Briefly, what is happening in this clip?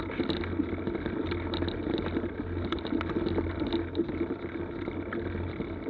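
Mountain bike climbing slowly on a dirt forest trail, picked up by a helmet or handlebar camera's microphone: a steady rumble of tyres on leaf litter and dirt, with scattered clicks and knocks from twigs and the bike's parts.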